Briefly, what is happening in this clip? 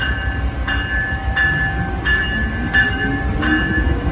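Amtrak Siemens ACS-64 electric locomotive pulling out with its passenger cars.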